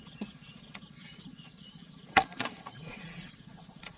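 A cast with a spinning rod and reel. Fishing line runs off with a faint whirr at the start, then two sharp clicks from the rod and reel come a little over halfway through. Faint bird chirps sound in the background.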